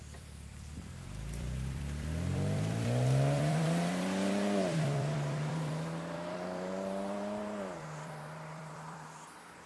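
BMW 530i Touring's N52 3.0-litre inline-six with an aftermarket muffler accelerating hard away, revs climbing and then falling at an upshift about five seconds in and again at a second upshift about eight seconds in. The sound fades as the car draws away.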